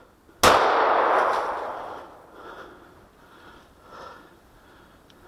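A single handgun shot about half a second in, its report echoing through the woods and dying away over the next second and a half. It is a signal shot, fired to call a hunting partner over.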